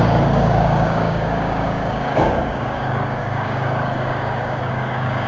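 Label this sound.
vehicle engine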